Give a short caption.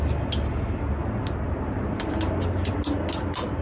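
Metal spoon clinking against ceramic bowls.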